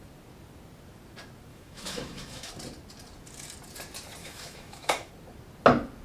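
Retractable tape measure handled: its steel blade rattles and scrapes for a few seconds as it is pulled out and run back, ending in a sharp click, then a louder knock as the tape measure is put down on the wooden tabletop.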